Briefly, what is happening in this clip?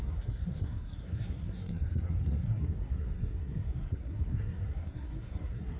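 Gusty low rumble of wind buffeting the microphone, with faint bird chirps scattered high above it.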